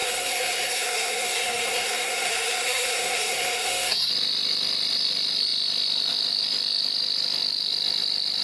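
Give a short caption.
Central Machinery 44991 mini mill with a belt-drive conversion running and cutting a metal bar held in the vise: a steady machine whine with a harsh, hissing cutting noise.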